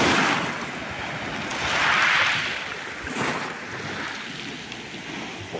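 Small waves of a calm sea washing up onto a pebble beach, surging twice about two seconds apart and then settling into a lower steady hiss.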